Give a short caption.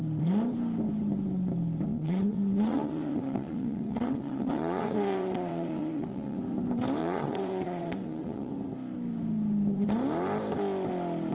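C5 Corvette's 5.7-litre LS V8 running through a muffler-delete exhaust with an X-pipe.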